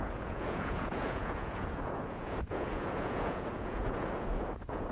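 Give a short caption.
Wind buffeting the microphone of a mast-mounted camera while a windsurfer planes across the water: a loud, steady rush of noise.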